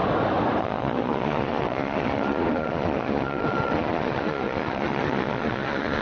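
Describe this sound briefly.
Steady rush of road traffic passing on the bridge.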